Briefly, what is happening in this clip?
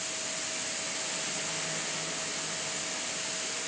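CNC lathe turning an S45C (1045) carbon steel bar with a carbide turning insert.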